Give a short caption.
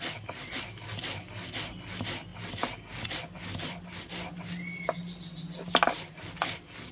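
Stone roller grinding black mustard seeds, raw peanuts, green chillies and poppy seeds into paste on a textured stone slab (shil-nora), rubbing back and forth in repeated strokes.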